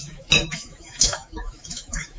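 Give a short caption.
Chopsticks clicking against a plate while picking up food: soft scattered ticks.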